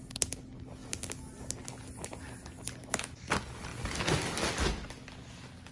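Plastic wrap of a compressed bed-in-a-box mattress crackling in quick sharp clicks as it is opened, then a longer rustling noise about three and a half seconds in as the mattress starts to expand.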